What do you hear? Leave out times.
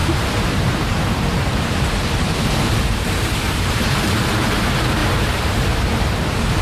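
Small sea waves washing onto the beach.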